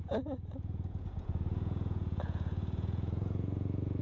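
Motorcycle engine running as the bike rides through a turn, a low pulsing exhaust note that steps up in loudness about one and a half seconds in as the rider opens the throttle.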